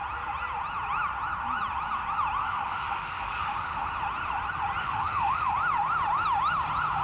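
An emergency-vehicle siren on a fast yelp, its pitch sweeping up and down about three times a second, with a second set of sweeps overlapping it at times.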